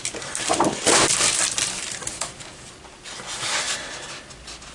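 Clear plastic packaging crinkling and sheets of scrapbook paper rustling as they are handled and slid out of the sleeve, in a run of short rustles with the loudest about half a second in, then quieter handling.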